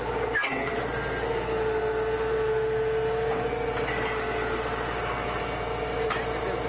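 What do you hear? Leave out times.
Truck-mounted borewell drilling rig running steadily, a constant high whine over its engine drone, with a few short knocks.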